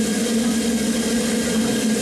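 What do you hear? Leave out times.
Double Fairlie steam locomotive standing at rest: a steady hum with a constant hiss of steam, unchanging throughout.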